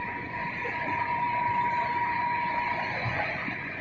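Corn flakes production line machinery running: a steady mechanical noise with a constant high whine.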